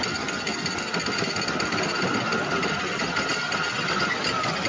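Potato handling machinery running: conveyor belt and spiral-roller cleaner with potatoes and soil rattling over them, a dense steady clatter with a faint steady high hum.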